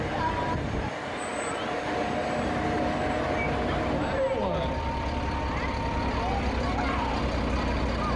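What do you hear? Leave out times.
Large diesel trucks rolling slowly past in a parade, their engines a steady low rumble.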